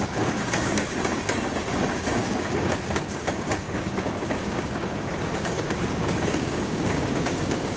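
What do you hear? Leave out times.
Freight cars of a long mixed freight train rolling past close by: a steady rumble of steel wheels on the rails, with a dense run of clicks and clatter from the wheels and couplings.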